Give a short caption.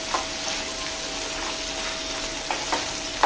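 Wooden spatula knocking softly against a nonstick frying pan while thick chicken curry is stirred: about half a dozen faint clicks scattered through, over a faint steady tone.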